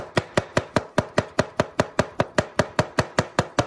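Chef's knife rapidly slicing cremini mushrooms on a cutting board, the blade knocking on the board in a steady rhythm of about six cuts a second.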